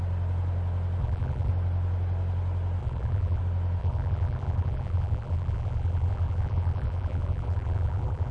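Narrowboat diesel engine running steadily under way: an even low drone that holds the same pitch and level throughout.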